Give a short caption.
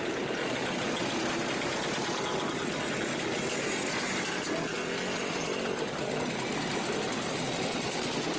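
A procession of old Jawa and ČZ motorcycles riding slowly past one after another, many small two-stroke engines running together in a steady, overlapping din.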